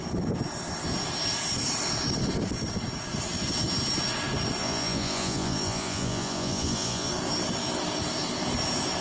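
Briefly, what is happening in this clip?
Engine of a turbine-converted de Havilland Otter floatplane running at low taxi power, its propeller turning and the turbine giving a steady high whine.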